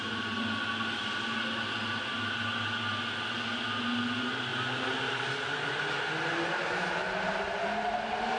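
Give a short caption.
Toyo Rapid Railway 2000 series electric train accelerating away from a station.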